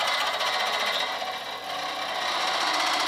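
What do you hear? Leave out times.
Hollowing tool cutting the inside of a cherry burl vase turning on a wood lathe: a steady, rough scraping of steel on spinning wood, broken off briefly a few times.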